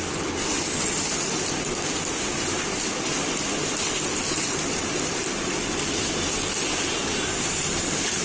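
Plastic packaging rustling and crinkling as a courier polybag and the clear plastic bag inside it are pulled open by hand.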